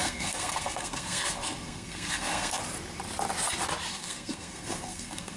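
Hands handling and turning over a closed HP Pavilion dv7 laptop: its case rubs and scrapes against hands and carpet in several swishes, with a few light clicks and knocks, the sharpest about three and a half seconds in.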